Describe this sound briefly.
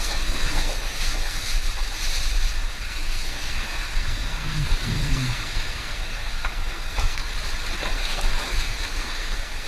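Wind buffeting the camera microphone over the steady wash of sea water on the rocks, with a few short rustles and knocks from handling.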